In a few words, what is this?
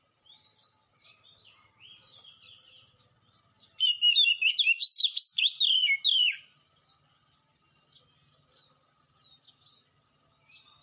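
magpie-robin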